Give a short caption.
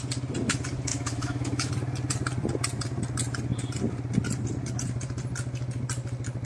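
Motorcycle engine running at a steady speed while riding.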